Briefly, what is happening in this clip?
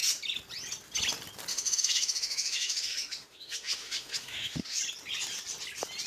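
Caged red mosaic canaries chirping and twittering continuously, with wings flapping as birds fly between perches.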